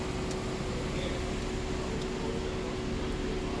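BMW F33 428i running at idle: a steady hum with a faint, even whine held at one pitch.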